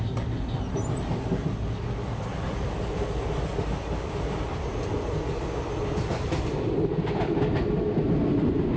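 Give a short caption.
Ernad Express passenger train running on the track, heard from inside the coach.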